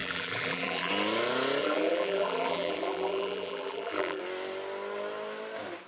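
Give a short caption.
Ferrari V8 sports car pulling away from a low idle and accelerating hard.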